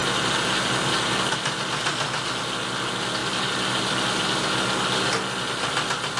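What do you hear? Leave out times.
Vertical milling machine running.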